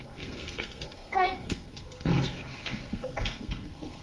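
A baby's short, high-pitched squeal about one and a half seconds in, followed by softer vocal sounds.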